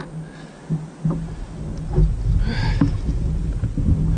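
Low wind rumble on the microphone, with scattered knocks and a brief scraping rustle about two and a half seconds in, from handling a fish on a plastic kayak.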